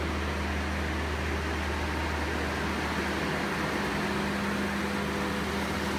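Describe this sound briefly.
Steady loud drone of the diesel generator sets in a passenger train's luggage, brake and generator car, running as the train pulls slowly out of the platform.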